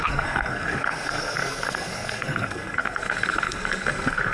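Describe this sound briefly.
Underwater sound through a diving camera's housing.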